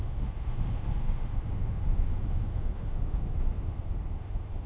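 Royal Enfield Himalayan's 411 cc single-cylinder engine running steadily at road speed. It is heard from a camera on the rider, largely buried under a deep, constant rumble of wind buffeting the microphone.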